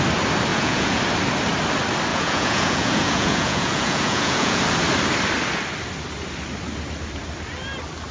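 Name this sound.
ocean waves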